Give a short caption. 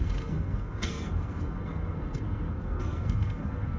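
Steady low rumble of tyre and engine noise inside a car's cabin at expressway speed.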